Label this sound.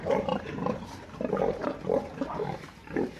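pig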